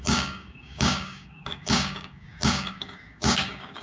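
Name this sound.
hammer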